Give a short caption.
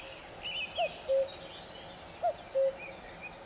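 Birdsong.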